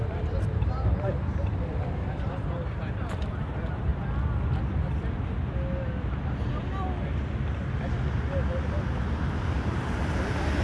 crossing the street with GPS phone, Aporee workshop
radio aporee sound tracks workshop GPS positioning walk part 8
Berlin, Germany, 1 February 2010